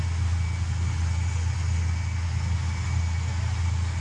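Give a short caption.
A steady low rumble of city background noise, unchanging throughout.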